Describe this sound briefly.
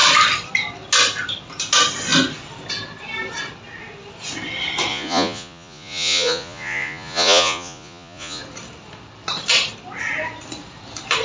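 Hands working dough.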